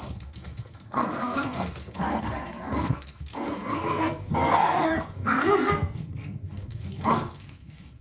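Dogs growling and barking as they play-fight, in several bursts of one to two seconds.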